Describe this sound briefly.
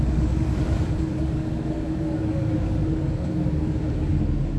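Cabin sound of a Scania OmniTown single-deck bus: the diesel engine and drivetrain run steadily.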